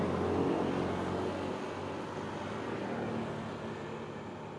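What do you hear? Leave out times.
A motor vehicle passing by.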